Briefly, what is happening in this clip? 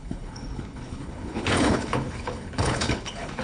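A door opening and a booth cart being pushed in through it, with knocks and rattles.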